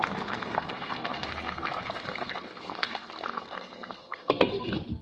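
Potato and green-pepper stew in tomato sauce bubbling and crackling as it simmers in a pan, with a short louder sound near the end as a lid is put over the pan.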